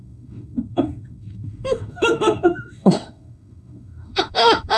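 A man laughing in scattered short bursts, then a quick run of laughs near the end.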